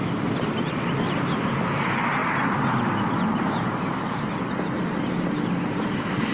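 Steady outdoor background noise with a low hum, swelling briefly about two and a half seconds in.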